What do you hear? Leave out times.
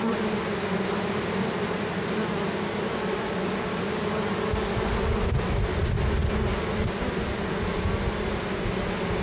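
Honey bee swarm buzzing steadily at close range as the bees crowd into a hive box, with irregular low rumbles on the microphone.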